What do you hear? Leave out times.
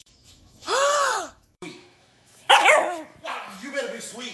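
Siberian husky vocalizing.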